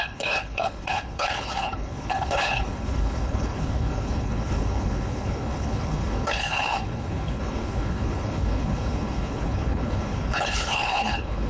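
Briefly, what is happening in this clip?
A metal spoon clinking against the side of a metal pan as garlic oil is scooped out and drizzled.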